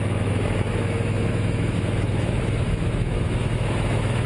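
Motor vehicle engine idling, a loud, steady low hum that holds even throughout.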